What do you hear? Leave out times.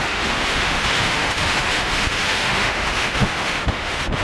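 Wind buffeting the microphone of a fast-moving boat, over a steady rush of water and motor noise, with a few brief knocks.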